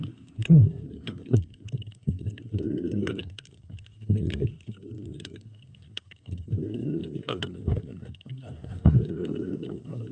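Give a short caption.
Underwater sound picked up by a camera held below the surface: irregular muffled low rumbling surges of water moving around the camera and diver.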